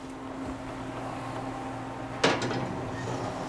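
A wall oven being opened and a dish slid onto its metal rack: one sharp clunk about two-thirds of the way through, over a low steady hum.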